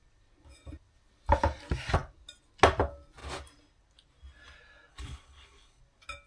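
A glass pie dish and a wooden chopping board being set down and shifted on a worktop: a run of knocks and glassy clinks, a cluster about one and a half seconds in and the loudest about two and a half seconds in, with lighter taps after.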